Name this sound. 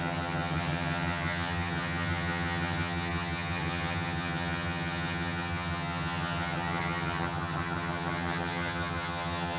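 diesel truck engine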